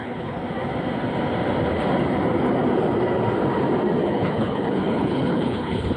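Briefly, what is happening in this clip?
Heritage electric trams running past on street tramway track.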